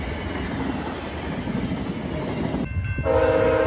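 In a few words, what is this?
train horn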